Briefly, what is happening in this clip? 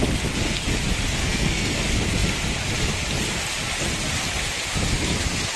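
Hail and heavy rain pelting the ground in a dense, steady hiss.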